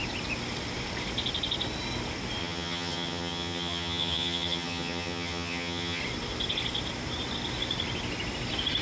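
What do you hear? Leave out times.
Birds calling in the bush.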